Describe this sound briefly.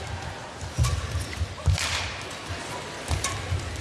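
A badminton rally.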